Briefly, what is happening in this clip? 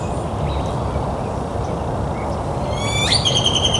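Small birds chirping sparsely over a steady low outdoor rumble.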